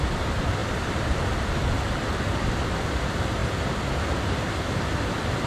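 Small creek waterfall rushing steadily into a rock pool, a constant even roar of falling water.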